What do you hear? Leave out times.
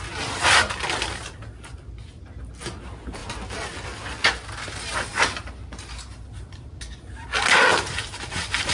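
Split firewood clunking and clattering as pieces are handled and stacked into a bundle: a handful of separate knocks.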